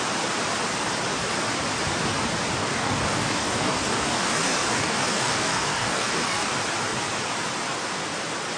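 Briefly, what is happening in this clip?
Strong storm wind blowing through trees.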